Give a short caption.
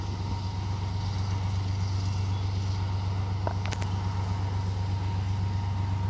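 Diesel engine of a TGM3B diesel-hydraulic shunting locomotive running with a steady low drone as it slowly hauls freight wagons.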